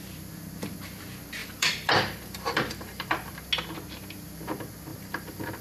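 Rubber hose being handled and laid over an engine bay, with a series of light knocks and clicks as it bumps against parts. The loudest pair of knocks comes about one and a half seconds in.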